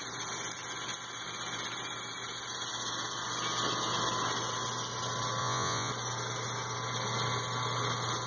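The 1 hp Harbor Freight electric motor of a homemade belt grinder running steadily, turning its V-belt drive and pulleys with nothing being ground. It gives a constant low hum with an even hiss above it.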